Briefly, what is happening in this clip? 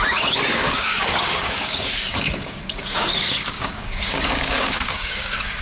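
Traxxas Slash RC truck's electric motor whining, its pitch rising and falling again and again as the throttle is worked up and down.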